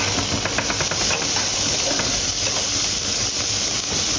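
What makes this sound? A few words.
simmering sauce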